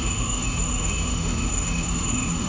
Main St, Geneseo, KS, USA - Geneseo Manhunt
A fixed wing Cessna circles above the fields on the south side of Geneseo. Radio chatter from a state highway patrol car in the background, barely audible over the crickets and cicadas. Stereo mics (Audiotalaia-Primo ECM 172), recorded via Olympus LS-10.
27 August 2017